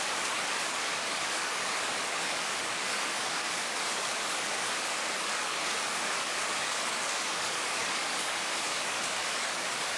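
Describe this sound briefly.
Heavy rain falling steadily: an unbroken hiss of downpour with a few sharper drop ticks here and there.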